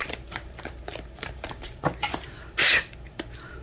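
Tarot cards being shuffled by hand: a run of light card clicks, with a louder swish of cards about three seconds in and a sharp snap at the end.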